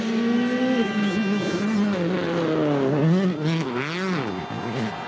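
Hyundai i20 WRC rally car's 1.6-litre turbocharged four-cylinder engine running hard as the car passes and slides through a gravel corner. The revs hold fairly steady at first, then swing down and up quickly several times through the second half.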